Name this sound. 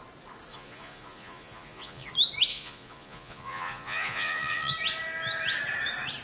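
rooster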